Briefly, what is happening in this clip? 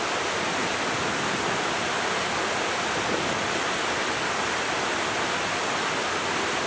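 Waterfall pouring onto white water at its base: a steady, loud rush of falling water.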